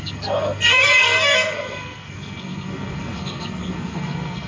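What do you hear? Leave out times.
Chicks peeping in many short, high chirps.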